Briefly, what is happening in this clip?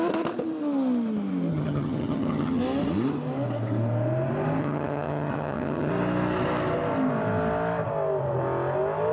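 Mustang drag car doing a burnout: the engine is held at high revs with the spinning tyres squealing and hissing.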